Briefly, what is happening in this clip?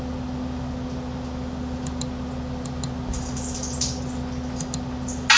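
Computer mouse and keyboard clicks.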